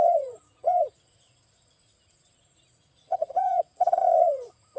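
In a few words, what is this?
dove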